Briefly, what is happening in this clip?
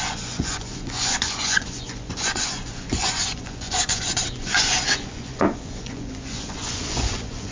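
Writing by hand: a series of short scratching strokes as the word is written out.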